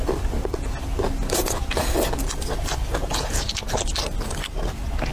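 A person chewing food close to the microphone, with many short wet smacks and mouth clicks in irregular succession over a steady low hum.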